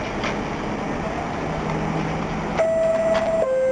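New York City subway F train running at a station, a steady rumble. About three seconds in, the subway's two-note door chime sounds, a higher note then a lower one.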